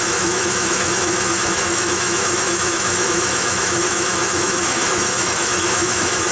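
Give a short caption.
Hobart-built KitchenAid stand mixer running steadily at speed 6, its motor giving an even, unbroken whine as the dough hook turns through thin batter in a stainless steel bowl.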